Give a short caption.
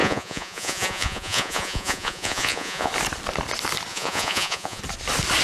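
Clear plastic sleeve of a cross-stitch kit crinkling and crackling as hands handle and shift it, a dense run of short crackles.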